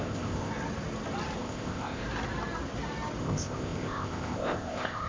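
A steady motor running close by, loud and even throughout, with faint voices behind it.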